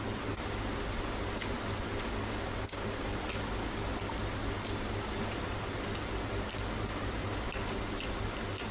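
Close-up eating sounds: irregular soft wet clicks and squishes from chewing and from a hand mixing rice and tilapia fish curry on a plate, about once or twice a second, over a steady faint hum and a thin high whine.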